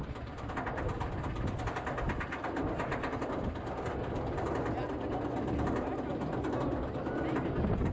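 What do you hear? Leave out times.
Roller coaster train being hauled up a chain lift hill: a steady, rapid clatter of the lift chain and anti-rollback ratchet.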